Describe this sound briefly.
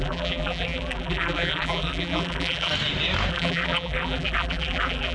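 A pack of enduro motorcycles running together as they ride off from a mass start, with voices over the engine noise.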